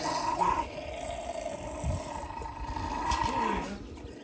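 Jack Russell terriers growling at each other: a steady growl with a few short rises and falls in pitch, easing off near the end.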